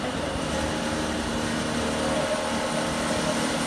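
Drilling head spindle of a CNC plasma-and-drill table running with its bit boring into a sheet-metal strip: a steady mechanical hum with a few steady tones.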